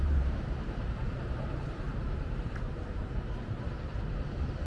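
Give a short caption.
City street traffic ambience.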